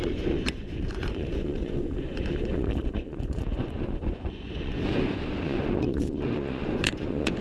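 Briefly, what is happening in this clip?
Wind rushing over an action camera's microphone as a skier descends a groomed slope, with skis scraping over packed snow.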